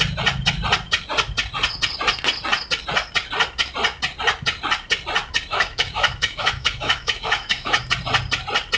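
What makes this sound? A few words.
steam engine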